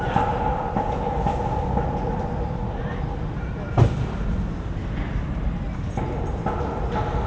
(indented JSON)
{
  "title": "berlin, gropiushaus",
  "date": "2011-08-03 17:40:00",
  "description": "soundscape within half circle of gropiushaus",
  "latitude": "52.43",
  "longitude": "13.47",
  "altitude": "47",
  "timezone": "Europe/Berlin"
}